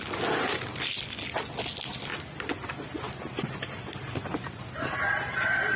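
A cardboard parcel being torn open by hand: short bursts of ripping and crinkling cardboard and paper. About five seconds in, a rooster crows once.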